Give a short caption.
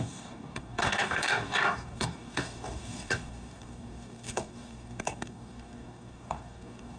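Kitchen handling noises while serving from a rice cooker: its plastic lid opened and dishes handled, heard as scattered knocks, scrapes and clatter.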